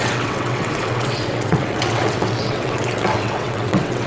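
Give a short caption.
Plastic spatula stirring thick tomato sauce in a nonstick frying pan: faint wet squelching and scraping, with three light clicks of the spatula against the pan.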